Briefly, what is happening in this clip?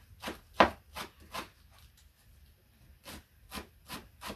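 Knife chopping food on a wooden cutting board.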